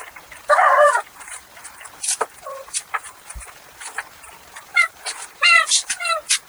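A house cat meowing faintly several times in short calls that drop in pitch, most of them in the second half. A brief rasping noise comes about half a second in, with scattered light clicks.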